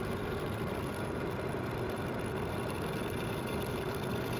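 Metal lathe running steadily with a short section of steel hydraulic pipe spinning in the chuck: an even machine whir with a constant tone, no change in speed.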